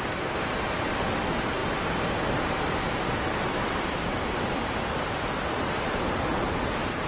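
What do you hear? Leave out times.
Steady rushing airflow noise on the onboard camera's microphone of a large-scale model biplane in flight, with a faint steady hum underneath.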